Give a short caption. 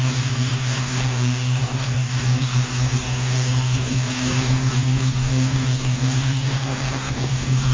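Multirotor drone's electric motors and 15x5.5 propellers running in flight, heard from a camera on the airframe: a loud, steady hum with a thin high whine above it.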